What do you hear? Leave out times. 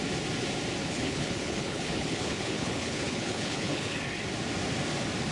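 Clear Creek, a Rocky Mountain stream running high, rushing as whitewater over boulders in a steady, unbroken rush of water.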